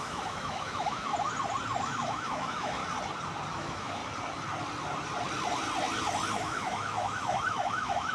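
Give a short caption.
Road traffic with motorcycles and cars passing.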